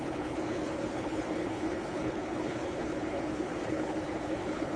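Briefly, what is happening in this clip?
MTR Island Line M-Train (subway car) running, heard from inside the car: continuous rumble and rail noise with a steady hum.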